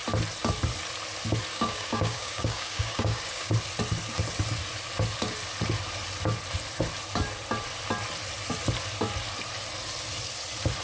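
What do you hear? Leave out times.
Meat, onion and garlic sizzling as they sauté in a steel pot.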